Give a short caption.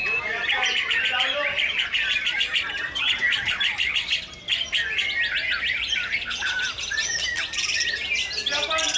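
Caged white-rumped shamas (murai batu) singing a continuous, varied stream of rapid whistles and chattering notes, with many songs overlapping.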